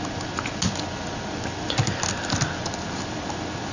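Keys tapped on a computer keyboard: a single keystroke a little under a second in, then a short cluster of keystrokes around two seconds in.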